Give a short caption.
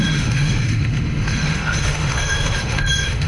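Wind rushing over the microphone along with a continuous rattling and clinking from fast travel over a dirt forest trail.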